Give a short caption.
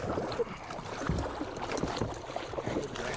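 Water splashing and slapping at the boat's side as a freshly gaffed yellowfin tuna thrashes.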